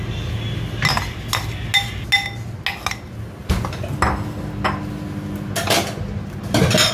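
A spoon clinking and scraping against a ceramic bowl and a steel bowl as a soft meat-and-egg mixture is scooped out and smoothed. There is a string of sharp clinks, several of them ringing briefly, the busiest stretch coming about one to two and a half seconds in.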